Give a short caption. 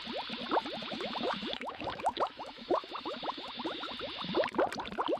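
Hot-spring waterfall pouring and splashing close by, a dense, loud spray of water hitting the pool.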